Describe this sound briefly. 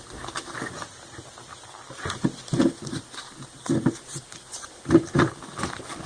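Hands handling a small Lego brick safe and a paper banknote: irregular light taps and clicks of plastic bricks, with some paper rustling as the bill is folded and pushed inside.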